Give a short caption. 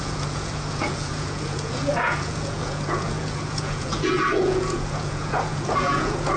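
Dosas sizzling on a hot flat griddle, over a steady low hum.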